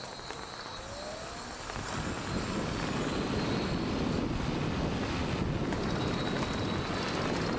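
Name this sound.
electric bike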